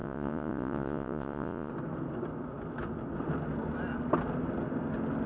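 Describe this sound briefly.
Triumph TR7's engine running steadily, heard from inside the cabin while driving.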